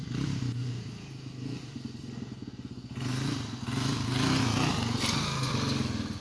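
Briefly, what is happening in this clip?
1989 Yamaha XT350's freshly rebuilt single-cylinder four-stroke engine running as the bike is ridden around, its pitch rising and falling again and again with the throttle.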